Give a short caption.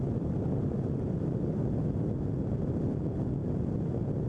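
Quantum 582 flexwing microlight in flight: its Rotax 582 two-stroke engine and propeller running steadily, mixed with heavy wind rush on the microphone.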